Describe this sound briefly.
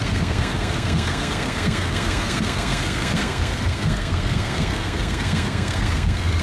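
Hard rain falling on a car's roof and windshield, heard from inside the cabin over the steady low rumble of the car.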